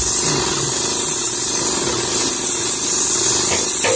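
Airless paint sprayer gun spraying paint in a steady hiss, with a steady low hum underneath.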